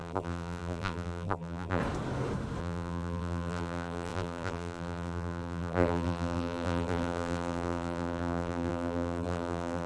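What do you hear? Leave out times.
Fishing boat's motor hum and wind on the open sea.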